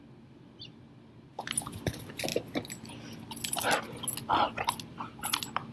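Belgian Malinois chomping on her blue ball: irregular crunching and clicking chews, starting about one and a half seconds in after a silent start.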